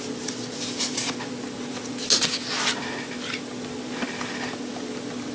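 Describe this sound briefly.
Typing on a computer keyboard.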